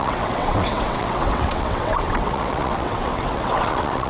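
Steady low wind and lake-water noise with a few faint, brief ticks.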